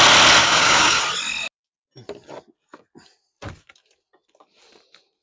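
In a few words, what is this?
power tool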